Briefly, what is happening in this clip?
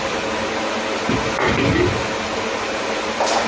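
Irregular metallic clinks and knocks, about eight of them.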